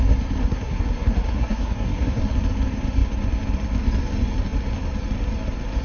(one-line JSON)
{"title": "Palackého museum, from the kitchen", "date": "2011-01-04 12:00:00", "description": "from the kitchen, teapot of the frantisek Palacky", "latitude": "50.08", "longitude": "14.42", "timezone": "Europe/Prague"}